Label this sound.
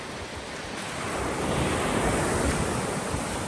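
ocean waves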